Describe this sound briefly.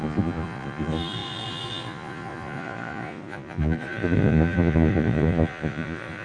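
Wind buffeting the phone's microphone from a moving open e-rickshaw (toto), coming in loud gusts over road noise.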